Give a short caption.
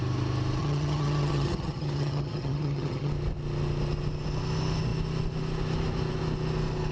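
Aprilia Tuono V4 1100 RR's 65-degree V4 engine heard onboard under way, running at steady revs with wind noise on the microphone.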